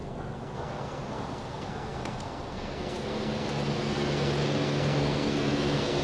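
Refrigeration fans of a walk-in freezer running: a steady rushing noise with a low hum. It grows louder from about halfway through as the freezer door opens onto the cold room.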